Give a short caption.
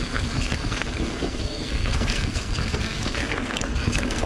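Mountain bike descending a dirt singletrack: wind buffeting the microphone and tyres rolling over dirt and roots, with the frame and parts rattling in many short knocks.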